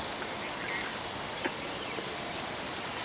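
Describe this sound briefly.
Insects chirring steadily, a high continuous drone from the surrounding grass and bush.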